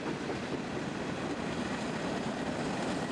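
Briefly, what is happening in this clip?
A long freight train of covered hoppers and tank cars rolling past at steady speed: a continuous noise of steel wheels on rail, with clicking over the rail joints.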